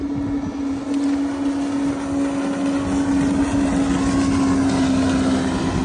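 Jet ski engine running at speed with a steady hum as the craft passes close by. It grows louder to a peak about four and a half seconds in, then begins to fade.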